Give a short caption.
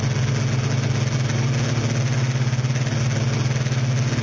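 Yuneec Typhoon Q500 4K quadcopter's electric motors and propellers running in flight, a loud steady hum picked up by its own onboard camera.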